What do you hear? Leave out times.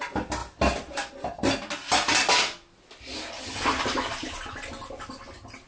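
Dishes and utensils clattering in a kitchen sink.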